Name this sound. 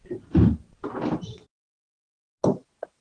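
knock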